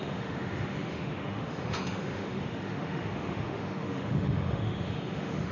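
Steady city background hum with a few faint bird chirps, and a single sharp click about two seconds in.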